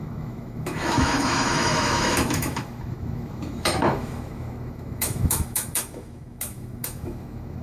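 Elcometer 4340 motorized film applicator being set back to its starting position: a sliding, hissing scrape of about a second and a half, then one sharp metallic click, then a quick run of lighter clicks and clacks from the casting knife, push bar and control buttons.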